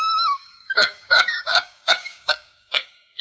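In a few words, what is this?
laughter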